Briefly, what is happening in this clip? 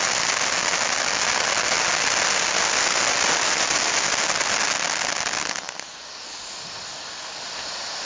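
Triple firework fountain burning: a loud, steady hiss full of fine crackle starts suddenly.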